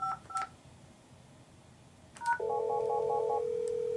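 Two touch-tone key beeps as digits are dialled on a Cisco SPA509G IP phone's keypad to transfer a call to another extension. About two and a half seconds in comes a click and a short beep, then a steady ringback tone, with a fast warbling ring from the second desk phone over it for about a second.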